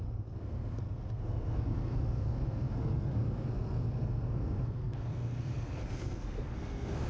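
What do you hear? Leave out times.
Steady low rumble of idling heavy diesel engines.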